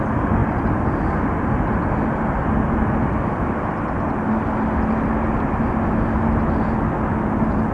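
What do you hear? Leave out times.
Jet airliner engines running: a steady rushing noise with a low hum through it.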